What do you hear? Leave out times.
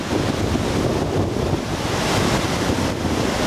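Choppy sea waves breaking and washing onto the shore, with wind blowing across the microphone. The surf rises and falls in level as the waves come in.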